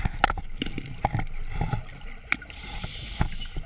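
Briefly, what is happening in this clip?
Open-circuit scuba breathing heard underwater.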